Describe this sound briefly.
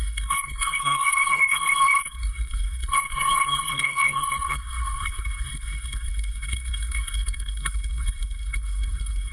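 Wind buffeting a mountain-bike camera's microphone, with the rumble of knobbly tyres rolling over a gravel forest track, steady throughout.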